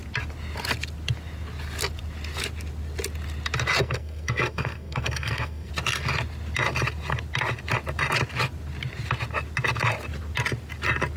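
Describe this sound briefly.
Gloved hands scraping and picking frozen mud out of a mini excavator's track frame: a steady run of irregular scrapes and sharp knocks of dirt clods against the metal, over a low steady hum.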